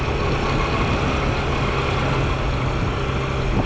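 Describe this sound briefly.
Motorbike engine running steadily at cruising speed, with wind and road noise.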